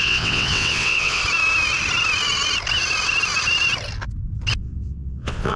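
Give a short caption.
A cordless drill spinning an abrasive wheel against a sailboat keel, grinding off soft, badly cured fairing compound: a loud, wavering whine in two runs.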